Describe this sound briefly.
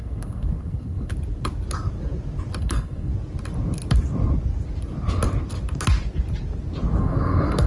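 Metal lock pick scratching and clicking in the keyway of an Assa Ruko lock as its pins are picked under tension: faint, irregular small clicks and scrapes, with a few sharper ticks scattered through.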